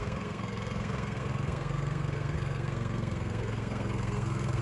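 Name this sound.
tractor engine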